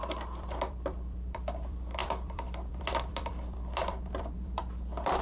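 Irregular light clicks and rattles of hard plastic being handled: an action figure's plastic packaging tray and small plastic accessory pieces, over a steady low hum.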